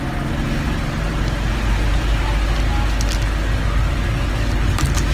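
Small plastic clicks as minifigure parts are fitted together, the sharpest about five seconds in, over a steady low mechanical rumble.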